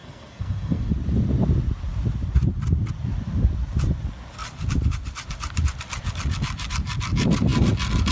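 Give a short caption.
Metal beach sand scoop digging into sand.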